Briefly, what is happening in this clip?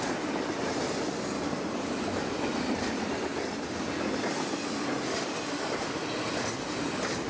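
Double-stack container train cars rolling past at speed: a steady noise of steel wheels on rail with a light clickety-clack.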